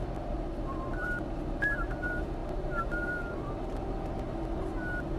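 Steady rumble of a vehicle driving, with a whistled tune of short stepping notes over it.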